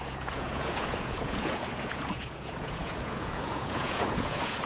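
Small waves of the sea washing in over the rocks and pebbles of the shoreline, a steady rush of surf that swells slightly in the first second.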